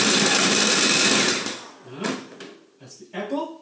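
Food processor motor running with its grating disc shredding apple pieces, then switched off and winding down about two seconds in.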